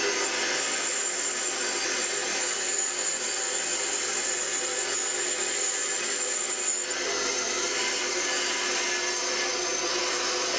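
Bandsaw running and ripping a long wooden board, a steady rasping cut. A thin high tone in the sound stops about seven seconds in.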